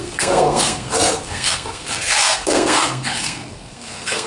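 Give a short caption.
Irregular scrapes and soft knocks of tile-setting work: a trowel scooping mortar and dabs of mortar being dropped onto a bare concrete floor.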